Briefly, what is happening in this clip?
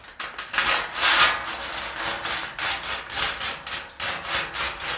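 Empty steel barrels being banged, scraped and rolled, a fast run of ringing metal hits and scrapes with a lot of reverberation.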